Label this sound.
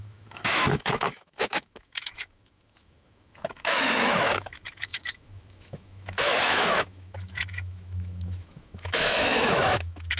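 cordless drill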